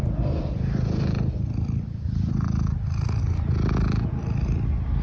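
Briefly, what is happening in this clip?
Kitten purring close to the microphone, a low rumble that swells and eases in waves, with a small click just before it cuts off suddenly.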